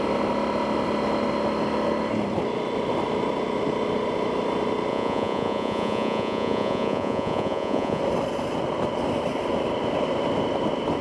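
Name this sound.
motorcycle engine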